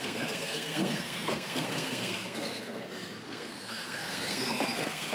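Radio-controlled monster trucks driving hard: their motors whine, rising and falling in pitch with the throttle, and there are a few knocks as the trucks hit and land off the ramps.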